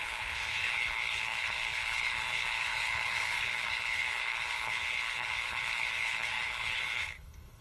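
Small electric pet clipper buzzing steadily as it trims the hair on a dog's paw pads, then stopping abruptly about three-quarters of the way through.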